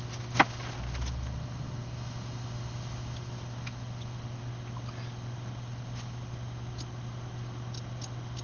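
Low steady electrical hum with a few faint sharp clicks scattered through it, the loudest about half a second in and a small cluster near the end.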